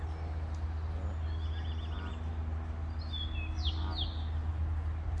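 Small songbirds calling over a steady low rumble: a quick high trill about one and a half seconds in, then a few sharp, falling chirps a little past halfway.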